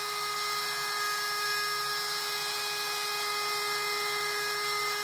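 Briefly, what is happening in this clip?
DeWalt trim router on a MakerMade M2 CNC running steadily at a constant high whine while the machine moves it through a cut in a plywood sheet.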